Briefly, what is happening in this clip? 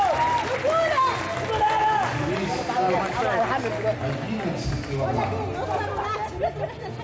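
Spectators in a hall shouting and cheering.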